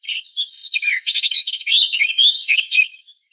Sound effects > Animals
A recording of a Garden Warbler. Edited using RX11.
recording, nature, Garden, field, warbler, UK, birdsong, Bird